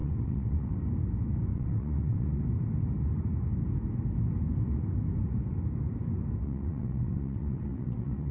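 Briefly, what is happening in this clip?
Steady low rumble of jet engines and rushing air heard inside an airliner cabin on final approach, the aircraft descending with flaps out for landing.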